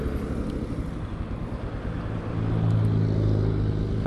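Royal Enfield Himalayan single-cylinder engine running at low revs as the motorcycle slows and rolls to a stop, its steady low hum growing louder in the second half.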